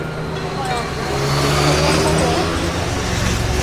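Street traffic: a motor vehicle's engine running close by, its noise swelling about two seconds in as it passes, with people talking in the background.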